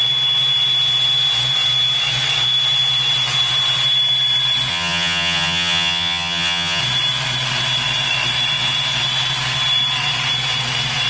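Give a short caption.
Vortech-supercharged 306 ci Ford V8 of a 1992 Mustang idling steadily, with a thin steady high whine over the low rumble.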